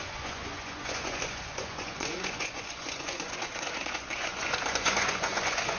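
A child's plastic push toy clattering with a rapid run of clicks as a yellow Labrador drags it over the grass by a cord. The clicking sets in about half a second in and dies away shortly before the end.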